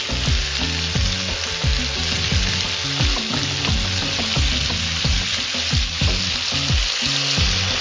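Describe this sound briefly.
Beef steaks frying in hot oil in a frying pan: a steady hissing sizzle.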